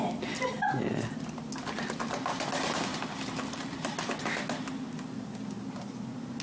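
A lorikeet bathing in a shallow plastic tub, splashing and flicking water with its wings: a rapid patter of small splashes, busiest about two to three seconds in and thinning out after. A couple of short squeaky bird calls in the first second.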